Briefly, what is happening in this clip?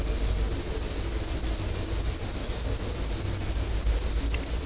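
Cricket chirping faintly in the background.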